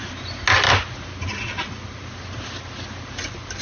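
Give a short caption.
Small hand tools being put down on a workbench after soldering.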